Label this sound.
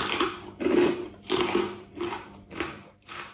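chewing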